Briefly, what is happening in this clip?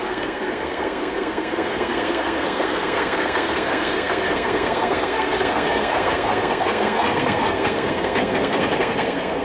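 LNER K4 three-cylinder 2-6-0 steam locomotive running with a train.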